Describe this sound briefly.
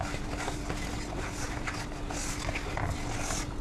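Hands kneading soft, shaggy bun dough in a stainless steel bowl.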